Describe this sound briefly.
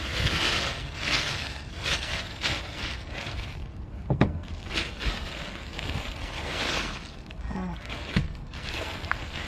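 Thin plastic carrier bag rustling and crinkling in irregular bursts as it is handled and pulled off a takeout order, with a couple of sharp knocks.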